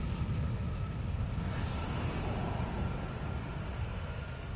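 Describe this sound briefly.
Airbus A320's twin CFM56 turbofan engines at takeoff power as the airliner rolls past and climbs away: loud engine noise with high whining tones that slowly fall in pitch.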